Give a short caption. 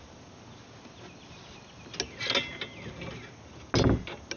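Old cast-iron and steel Manley mechanical floor jack being handled on a plywood table: scattered single clanks and knocks of metal.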